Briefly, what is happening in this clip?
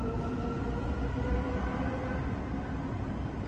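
CAF S/300 electric metro train pulling away from the platform, a whine rising slowly in pitch over a low rumble as it accelerates. The sound fades gradually as the train moves off.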